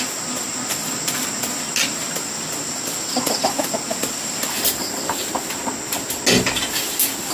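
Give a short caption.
A steady high insect drone with short runs of quick chirps, broken by scattered sharp clicks and knocks.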